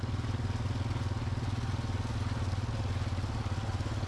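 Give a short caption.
An engine idling low and steady.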